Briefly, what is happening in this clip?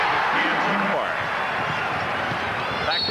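Arena crowd noise during live basketball play, with a basketball bouncing on the hardwood court.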